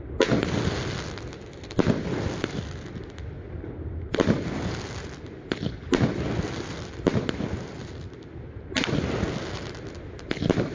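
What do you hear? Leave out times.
A 500-gram consumer fireworks cake ("Nightcrawler") firing shot after shot.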